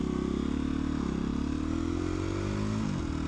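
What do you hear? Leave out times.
KTM 350 EXC-F dirt bike's single-cylinder four-stroke engine running as the bike is ridden.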